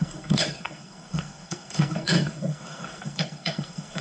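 A handful of light, scattered clicks and taps of metal Edelbrock Performer carburetor parts being handled and fitted together on a workbench.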